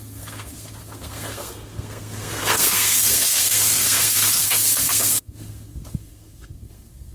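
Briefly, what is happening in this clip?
Compressed-air nozzle hissing in two loud blasts.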